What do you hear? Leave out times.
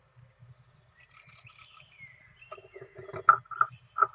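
Great tits in a nest box with newly hatched chicks.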